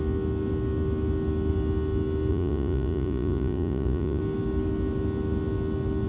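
Steady cabin noise of a jet airliner climbing after takeoff: the engines' low rumble with a steady mid-pitched hum over it, heard from inside the cabin near the wing.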